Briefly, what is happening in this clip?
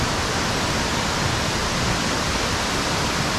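River rapids rushing over rock ledges, a steady, even rush of water.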